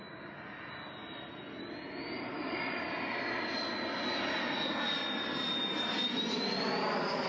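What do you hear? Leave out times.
Dassault Rafale's twin Snecma M88 jet engines on landing approach with gear down: a high whine over a steady jet rush that swells as the fighter comes overhead.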